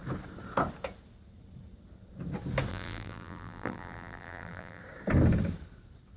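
2014 Ram pickup tailgate, fitted with a DeeZee tailgate assist damper, being worked by hand: a few light clicks and knocks, then one heavy, low thud of the tailgate near the end.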